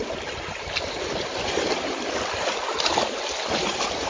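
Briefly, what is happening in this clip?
Running water, like a stream, flowing and splashing steadily.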